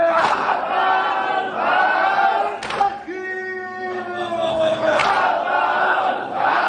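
Men's voices chanting a Shia mourning lament (noha) led by the eulogist, with the crowd of men striking their chests in unison (sineh-zani): a sharp, loud slap about every two and a half seconds.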